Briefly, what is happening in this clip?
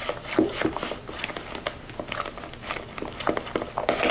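Silicone spatula stirring and scraping sticky cookie batter around a plastic mixing bowl in quick, repeated wet strokes, with flour later being worked in as the mix thickens to a dough.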